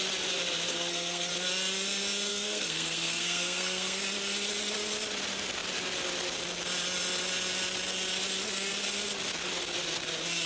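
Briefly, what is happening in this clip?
Rotax DD2 kart's 125cc two-stroke engine at racing speed, heard from the driver's seat.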